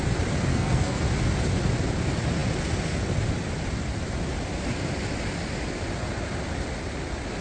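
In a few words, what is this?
ocean waves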